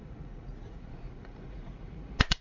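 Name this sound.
nail gun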